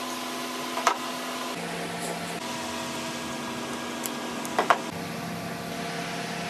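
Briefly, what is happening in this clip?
A workshop machine's electric motor humming steadily, its pitch jumping to a new level several times.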